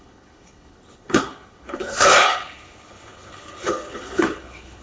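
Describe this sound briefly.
A steel plate clanking against a stainless steel pan as it is set on as a lid.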